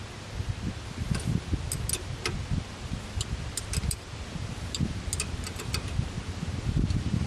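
Metal hand tools clinking: a ratchet on a long socket extension being worked on a front suspension bolt. Irregular sharp metallic clicks come singly and in small clusters, over low knocking and rustling from handling.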